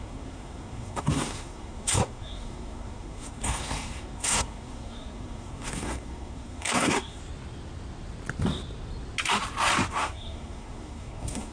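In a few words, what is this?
shovel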